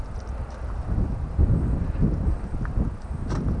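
Low, uneven outdoor rumble with a few faint ticks, the kind made by wind on a handheld camera's microphone.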